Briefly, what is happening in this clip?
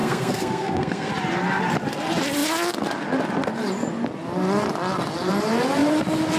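Drift cars' engines revving hard, their pitch repeatedly climbing, dropping and holding as the cars slide sideways, with tyres squealing.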